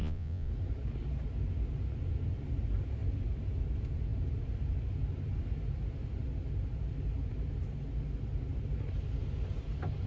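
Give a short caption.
Steady low road rumble from inside a moving vehicle.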